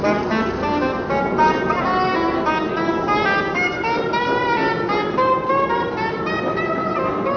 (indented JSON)
{
  "title": "Stargarder Str., Berlin, Germany - 2 Saxophonists entertain the street from above",
  "date": "2020-03-28 19:03:00",
  "description": "I just happened to be cycling past when 2 saxophonists started playing from high windows on opposite sides of the street and people stop to listen. So a hurried recording to capture the moment. Traffic still passes and there's a rare plane. My area has had none of the mass applause for health workers or coordinated bell ringing describe from elsewhere. But spontaneous individual sonic acts definitely fit with the Berlin character and this is one of them. I really like that until the applause happens in the recording you have no idea other people are there. The clapping reverberating from the walls reveals not only them but the size and dimensions of the street.",
  "latitude": "52.55",
  "longitude": "13.42",
  "altitude": "59",
  "timezone": "Europe/Berlin"
}